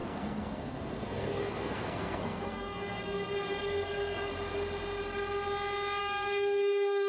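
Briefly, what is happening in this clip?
Convoy trucks and a coach driving past, sounding their horns.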